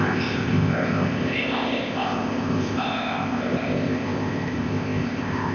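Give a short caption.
Steady hum and roar of a glassblowing studio's gas-fired furnaces and ventilation fans.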